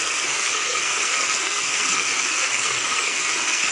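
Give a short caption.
Shallow rocky stream running steadily over stones and small cascades, a continuous rush of water.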